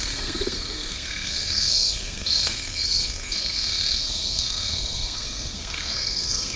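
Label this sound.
cicada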